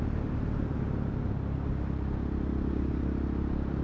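Single-cylinder engine of a KTM Duke 690 with an Akrapovic exhaust, heard from the rider's seat while riding on a steady throttle, the note rising a little about halfway through. Wind noise runs under the engine.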